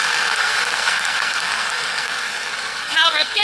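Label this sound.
audience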